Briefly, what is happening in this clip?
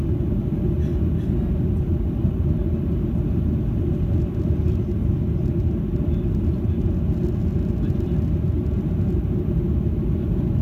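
Steady low rumble of jet engines and rushing air heard inside an airliner's cabin during the climb after takeoff.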